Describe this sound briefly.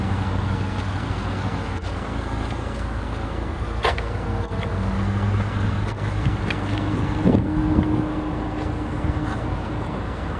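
Power liftgate of a 2017 Buick Envision moving under its electric motor.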